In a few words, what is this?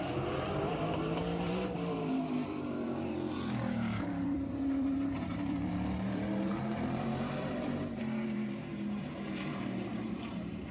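race car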